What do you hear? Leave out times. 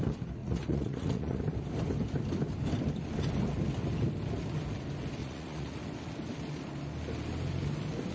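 Car driving over a rough, rain-soaked dirt road, heard from inside the cabin: a steady low rumble of engine and tyres with scattered knocks.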